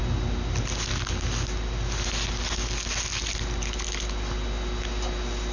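A low steady drone with a faint fixed hum. From about half a second in, a spell of crinkling and crackling noise lasts about three and a half seconds, with a few isolated crackles after it.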